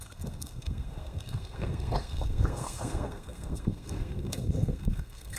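Topwater pencil lure, a Duo Realis Pencil replica, being twitched across the water surface in a series of small splashes and sharp clicks, over a low rumble.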